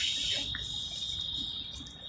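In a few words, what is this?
high-pitched tone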